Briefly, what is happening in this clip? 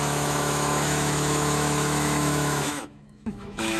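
Small handheld power tool running steadily as it cuts a truck's plastic lower front valance along a taped line.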